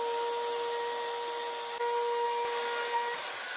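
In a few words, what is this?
spiral saw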